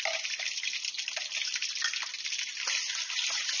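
Tomato paste frying in hot oil in a pot: a steady sizzle with scattered pops and crackles.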